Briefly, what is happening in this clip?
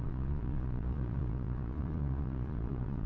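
Steady low rumble of tyre, road and engine noise from a 2024 Audi A3 Sportback 1.5 TFSI, a turbocharged four-cylinder petrol, cruising on the motorway at an even speed.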